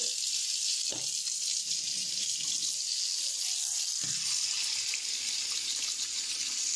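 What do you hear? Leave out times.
Kitchen tap running into a plastic bowl in a stainless steel sink.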